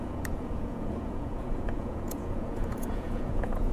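Scattered small metallic clicks and ticks of a lock pick working the levers of an Ingersoll CS 10-lever lock, coming irregularly over a low steady hum.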